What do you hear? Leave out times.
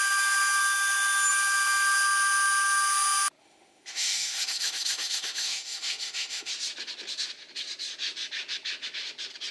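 CNC router spindle running with a steady high whine while milling a pocket in MDF.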